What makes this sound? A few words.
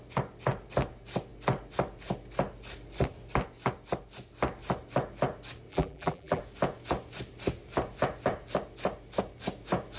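knife chopping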